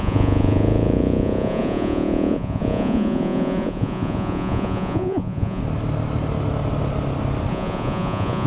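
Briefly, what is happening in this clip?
KTM 690 SMC R single-cylinder supermoto engine pulling up through the revs.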